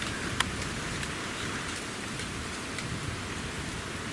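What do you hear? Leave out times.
Steady rushing noise with no clear pattern.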